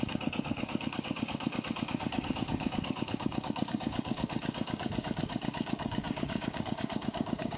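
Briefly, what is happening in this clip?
A two-wheel walking tractor's single-cylinder diesel engine running steadily with a fast, even chug while it works a flooded rice paddy.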